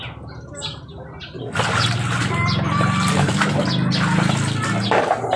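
Clothes being washed by hand in a basin of soapy water: water sloshing and splashing and wet cloth being rubbed. It is faint at first and much louder from about one and a half seconds in.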